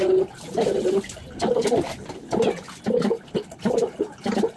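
A domestic cat meowing over and over in distress at being bathed, a quick string of about seven short, low meows.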